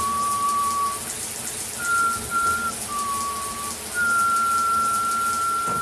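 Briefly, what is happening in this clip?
A person whistling a slow, simple tune in held notes over a steady rushing hiss like running water.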